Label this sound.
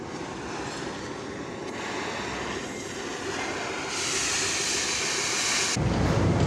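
machinery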